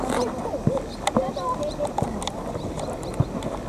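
Youth soccer in open play: irregular sharp knocks of the ball being kicked and players' running footsteps, with boys' voices shouting and calling across the pitch.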